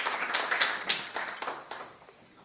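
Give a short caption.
A room of guests applauding.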